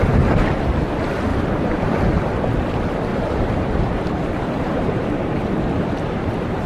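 Steady wash of choppy sea water in a harbour, with a low rumble of wind on the microphone.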